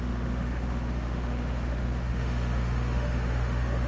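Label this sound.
diesel generator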